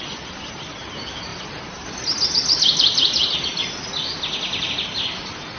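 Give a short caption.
Songbirds singing in short, rapid high trills over the steady rush of a rocky stream.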